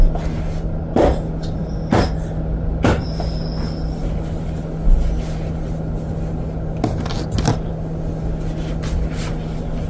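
A few scattered sharp knocks and clicks, the loudest about a second in, over a faint steady hum.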